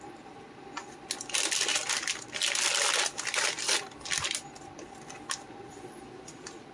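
Plastic model kit packaging being handled: crinkling plastic bags and small clicks of plastic parts, with a stretch of rustling in the middle.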